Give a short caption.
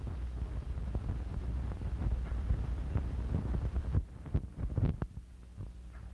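Worn optical film soundtrack noise.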